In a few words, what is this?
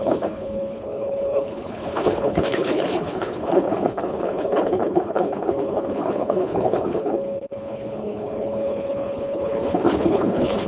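vacuum cleaner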